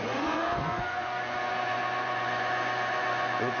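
An electric motor spins up with a rising whine over the first second, then runs at a steady pitch.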